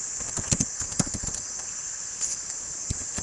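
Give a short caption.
Computer keyboard keys being typed in short irregular runs of faint clicks, over a steady high-pitched hiss.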